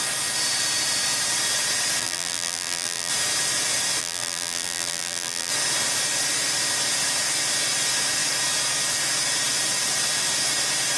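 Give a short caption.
Industrial band saw for cutting metal sheet and plate, running steadily through a thick metal slab: an even, high-pitched hiss with a faint steady whine in it.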